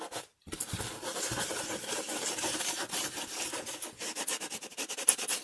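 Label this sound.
cardboard scratching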